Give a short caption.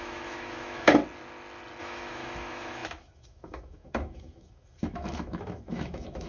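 Parts washer's electric pump running with a steady hum as solvent flows through its nozzle.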